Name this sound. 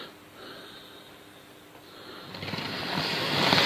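model train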